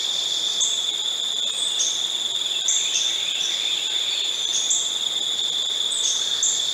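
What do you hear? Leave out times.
Insects droning, a steady high-pitched buzz that never lets up. Small birds call over it.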